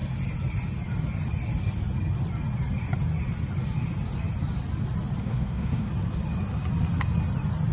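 Steady high-pitched drone of insects in the trees, one unbroken shrill note, over a steady low rumble. A faint single click sounds near the end.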